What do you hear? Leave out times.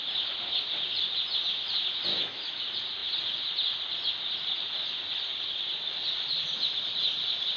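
A crowd of day-old chicks peeping all together, a dense, continuous high-pitched chorus of cheeps. It eases off for a while.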